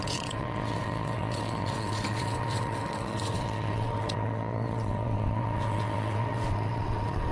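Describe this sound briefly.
A boat's motor running steadily, with water noise against the hull.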